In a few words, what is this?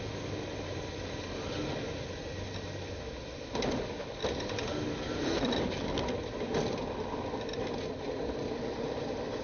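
aircraft engine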